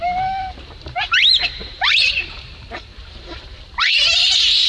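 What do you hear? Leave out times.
Baby macaque crying in distress.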